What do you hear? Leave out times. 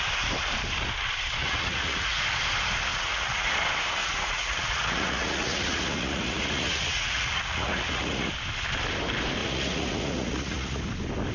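Wind rushing over the microphone of a camera carried by a moving skier, a steady rumble, under the hiss of skis sliding and turning on snow that thickens and thins from turn to turn.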